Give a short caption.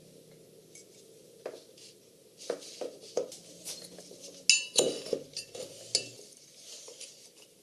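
Hammer striking a punch to drive the pivot pins out of a rusty steel parachute hook.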